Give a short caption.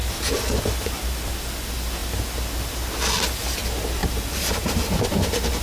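Cardboard figure box handled by hand, with scattered taps, scrapes and rustles as it is lifted and turned, over a steady low hum.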